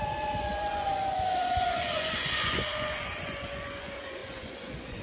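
An aircraft passing by: a slowly falling whine under a rush of noise that swells to its loudest about two and a half seconds in and then fades away.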